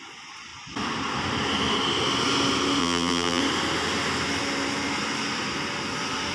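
Daewoo BH117H coach's diesel engine running hard under load as the bus climbs past close by, loud engine and tyre noise with a steady high whine and a low hum. It comes in suddenly about a second in.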